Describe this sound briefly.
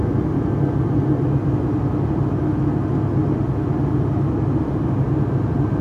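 Steady drone of a Boeing 757-300's Pratt & Whitney PW2043 turbofan engines, heard inside the passenger cabin over the wing during the climb.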